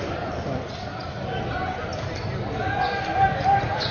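Basketball dribbled on a hardwood court, its bounces echoing in a large hall, over a steady bed of player and spectator voices, with a short squeak near the end.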